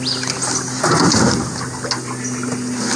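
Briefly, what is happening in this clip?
Small outboard motor being pull-started.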